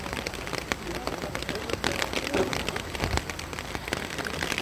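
Light rain pattering close to the phone's microphone, a dense run of small ticks, with faint voices in the background.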